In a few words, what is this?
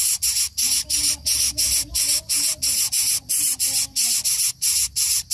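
coucal chick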